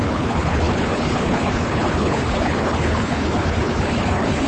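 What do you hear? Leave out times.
Steady rushing of water pumped up the sheet-wave surface of a FlowRider wave simulator.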